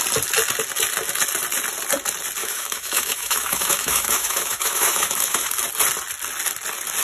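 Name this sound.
plastic bag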